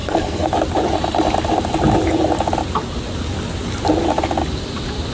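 Spinning fishing reel being cranked, its gears giving a fast, fine ticking whirr in two bursts: a long one of about two and a half seconds, then a short one near the end.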